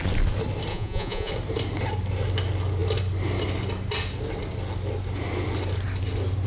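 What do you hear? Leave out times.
Steel suspension parts clinking and tapping as a VW swing axle's swing arm is fitted to the axle housing and its bolts are started by hand.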